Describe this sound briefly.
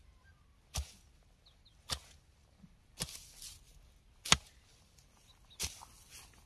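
Thistle grubber chopping into pasture turf to grub out thistles.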